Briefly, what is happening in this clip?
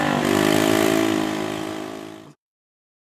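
Small motor scooter engine running as it pulls away.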